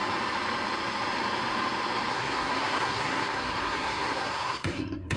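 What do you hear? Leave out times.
Handheld gas torch flame hissing steadily as it heats a strut's top mount to free seized bolts.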